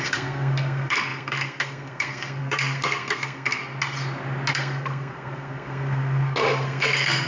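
A spoon knocking and scraping against a blender jar as ground dried beef is emptied out into a frying pan: a string of sharp clicks and taps, with a longer scrape near the end. A steady low hum runs underneath.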